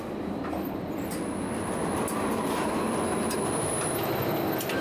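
Subway train noise in the station: a steady rumble that swells about two seconds in, with a thin high whine over it. A few sharp clicks come as the inclined elevator's steel doors open.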